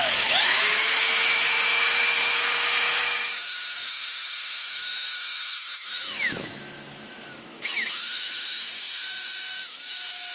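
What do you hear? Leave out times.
Power drill with a small twist bit drilling pilot holes through 16-gauge steel plate.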